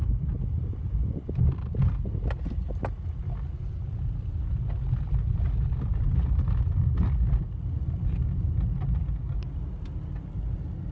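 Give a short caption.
Inside a moving car on gravel and rough country roads: a steady low rumble of tyres and engine.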